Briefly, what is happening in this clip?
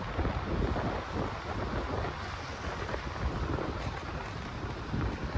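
Wind buffeting the microphone of a moving vehicle on the road: a loud, gusty, rumbling noise that surges and eases.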